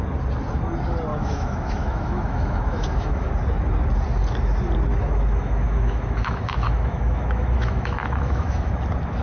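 Outdoor ambience: a steady, high-pitched insect drone over a low rumble, with a few sharp clicks about six and a half and seven and a half seconds in.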